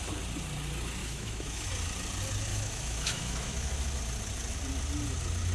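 Street ambience: a steady low rumble of idling cars and passing traffic, with faint voices of people standing about and one short click about three seconds in.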